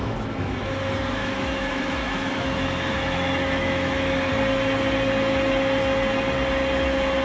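Non-continuous-flow piston pump system running, heard as a steady machine hum with a constant mid-pitched whine.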